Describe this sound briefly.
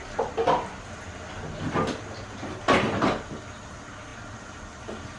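Dishes being washed by hand in a kitchen sink.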